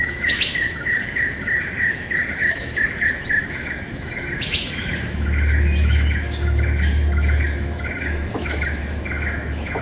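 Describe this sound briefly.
Songbirds calling.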